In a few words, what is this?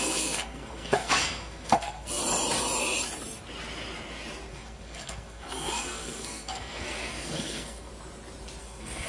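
breathing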